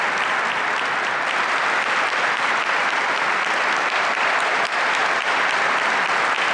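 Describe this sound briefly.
A large audience applauding, a steady, unbroken round of clapping that holds at one level throughout.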